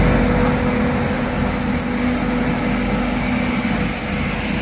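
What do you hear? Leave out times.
Roller-drum potato washing machine running: a steady motor hum under the continuous hiss and splash of its water sprays washing the potatoes in the drum.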